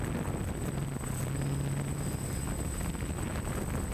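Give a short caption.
DJI F550 hexacopter's electric motors and propellers, heard from the camera on its frame.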